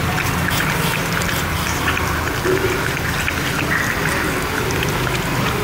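Puppies eating from a plastic box: a scatter of small, irregular clicks and smacks from their mouths and teeth against the food and the plastic.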